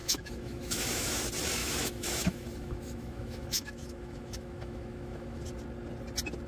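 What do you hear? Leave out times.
Sandblast cabinet blast gun spraying abrasive to strip old rust and paint from bare steel mower parts: a hiss that cuts in and out many times as the trigger is pulled and let go.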